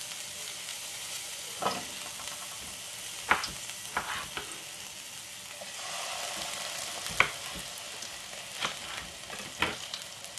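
Tomato pieces sizzling in hot vegetable oil in a frying pan, a steady hiss that swells about five and a half seconds in as more tomato goes in. A few sharp knocks of a knife on a wooden chopping board come through now and then.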